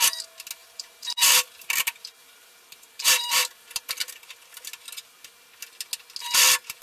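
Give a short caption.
Singer household sewing machine stitching in short, irregular runs as fabric is fed under the foot, with quieter pauses of fabric handling between runs.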